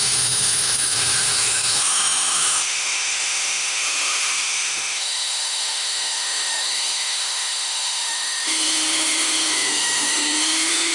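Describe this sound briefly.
Power tools grinding and sanding steel: a motor whine over a steady high grinding hiss, its pitch wavering with the load. The sound jumps abruptly several times between tools (a rotary tool's grinding stone.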